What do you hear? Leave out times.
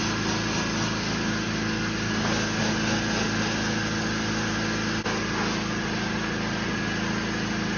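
Pressure washer's small engine running steadily while its spray wand jets water onto a foam-covered car, with the hiss of the spray.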